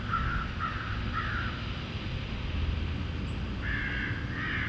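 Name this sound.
crow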